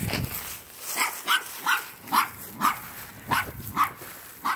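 Puppy yipping: about eight short, high barks at irregular intervals.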